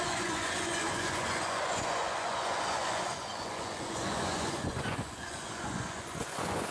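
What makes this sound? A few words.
freight train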